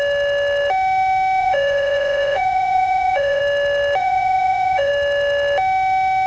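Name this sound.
crossing siren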